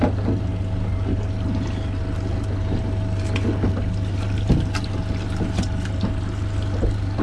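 Boat engine running steadily at low trolling speed, a low drone with a faint steady whine above it. Scattered light knocks and clicks of the fish and net being handled on deck.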